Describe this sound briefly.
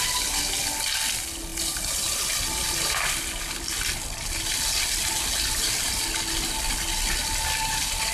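Floor fountain jets spurting up from nozzles set in wet paving and splashing back down: a steady rush of falling water, with three brief louder surges.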